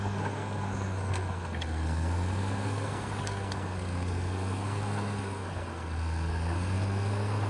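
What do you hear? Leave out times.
Caterpillar D6R XL bulldozer's diesel engine working under load, its pitch rising and falling several times as it revs up and eases off. A high whine rises and falls with the engine.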